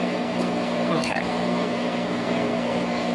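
A steady low machine hum with two constant low tones and a soft hiss over it, unchanging throughout.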